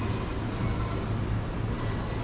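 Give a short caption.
Steady low hum with a haze of background noise: indoor market hall ambience, with no distinct event.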